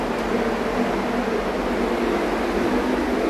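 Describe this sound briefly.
Steady drone of ship's machinery with a constant low hum at a few fixed pitches, before the emergency generator is started.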